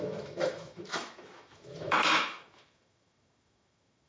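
Paint jars and containers being handled on a worktable: a few knocks and scrapes over the first couple of seconds, the loudest just after two seconds.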